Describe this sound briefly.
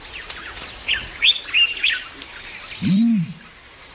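Birds calling: many short, high chirps.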